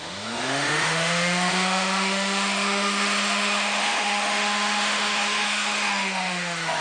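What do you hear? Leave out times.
Porter-Cable 333 5-inch random orbit sander with a 2.4-amp motor switched on.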